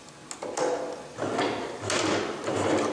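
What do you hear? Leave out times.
Domestic sewing machine stitching in short, stop-start runs through thick, bulky layers of jacket fabric, with clicks and knocks between the runs.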